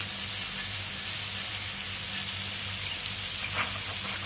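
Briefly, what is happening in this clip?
Chicken stock simmering in a stainless-steel pot on a gas stove.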